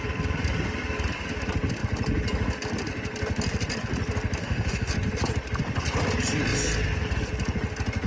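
Off-road motorcycle engine running at low speed while the bike picks its way down a steep, rocky trail, with frequent small clicks and rattles.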